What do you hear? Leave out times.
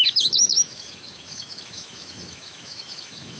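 Male Siberian rubythroat singing.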